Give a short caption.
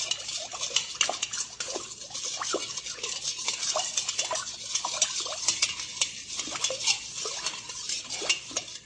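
Salt water being stirred briskly in a stainless steel mixing bowl to dissolve the salt: a steady swishing with many small splashes and clicks against the bowl.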